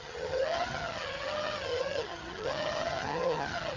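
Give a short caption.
Apex FPV quadcopter's brushless motors and propellers whining, the pitch rising and falling constantly as the throttle is worked, with several sharp climbs to a briefly held higher pitch on bursts of throttle.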